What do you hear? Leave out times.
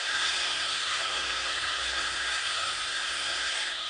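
Angle grinder grinding down the rusted handle pins on a steel machete tang held in a vise. Its motor whines steadily over a rough grinding hiss, the pitch dipping and recovering several times as the disc is pressed onto the steel.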